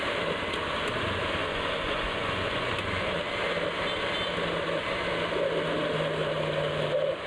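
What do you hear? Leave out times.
Countertop blender motor running steadily at high speed, pureeing roasted pumpkin for soup.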